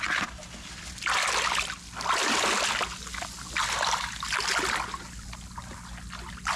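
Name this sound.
wading water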